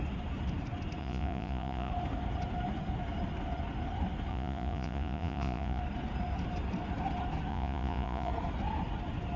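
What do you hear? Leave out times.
Odakyu 5000 series electric train running, heard from the driver's cab.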